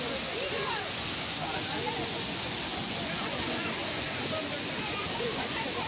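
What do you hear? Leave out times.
Waterfall pouring down a rock face: a steady rush of falling water, with people's voices faint over it.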